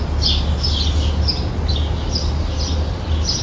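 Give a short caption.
A flock of canaries chirping busily, a dense run of short, high chirps overlapping one another throughout.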